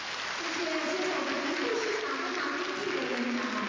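An audience applauding at the end of a talk, with a voice speaking over the clapping from about half a second in.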